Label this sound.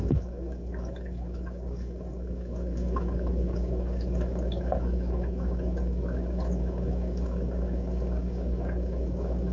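dripping water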